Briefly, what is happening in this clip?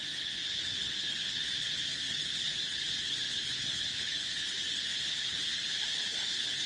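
Steady, high-pitched insect chorus that drones unbroken throughout.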